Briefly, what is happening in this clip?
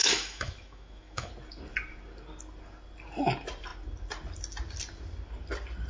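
Close-up chewing of pounded yam dipped in slimy ogbono soup with meat, eaten by hand.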